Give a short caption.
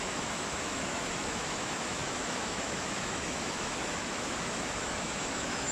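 Small waterfall cascading over rocks in a woodland stream: a steady, even rush of white water.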